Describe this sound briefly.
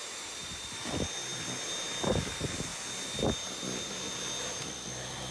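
Dyson V8 Absolute cordless stick vacuum running steadily on low power with a high motor whine. Frequent short knocks and thumps come through as the wand and tool bump along surfaces.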